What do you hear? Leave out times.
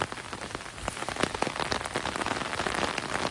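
Steady rain.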